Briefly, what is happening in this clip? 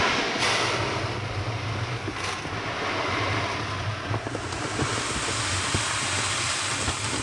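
Wind buffeting the microphone in gusts, a loud rushing noise that swells and eases.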